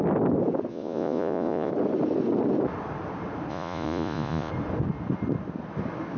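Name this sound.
soccer ball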